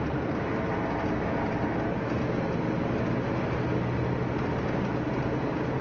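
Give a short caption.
Gillig Phantom transit bus with a Cummins ISL six-cylinder diesel, idling steadily while parked, with a deep low engine note.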